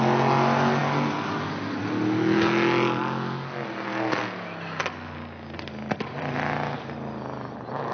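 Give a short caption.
V8 touring race cars running at speed, several passing one after another, each engine climbing in pitch and breaking off sharply at the gear changes before climbing again.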